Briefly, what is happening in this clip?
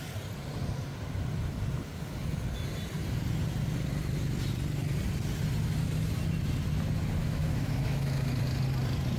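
Steady road traffic of motorbikes and cars going by on a busy city street.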